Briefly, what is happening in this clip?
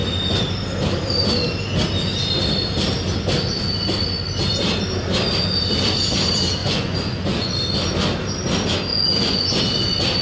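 Tank-container freight train hauled by a WDG-4 diesel locomotive rolling past.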